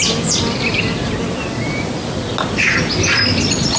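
Small birds chirping with short, high, falling calls. About two and a half seconds in there is a single sharp click, the putter striking the golf ball.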